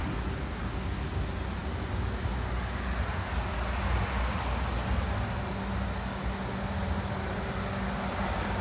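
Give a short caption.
A steady engine hum over a continuous rumbling, rushing noise.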